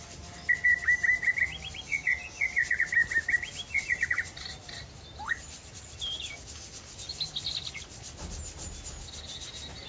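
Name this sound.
bird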